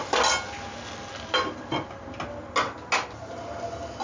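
A spatula knocking and clinking against a kadhai, about seven separate sharp strikes at uneven intervals, the loudest near the end.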